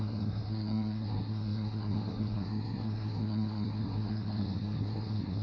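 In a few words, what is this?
hum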